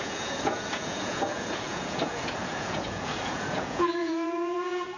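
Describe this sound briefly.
LMS Black Five steam locomotive No. 45337 moving slowly past, with a steady rumble and scattered clanks from its wheels and motion.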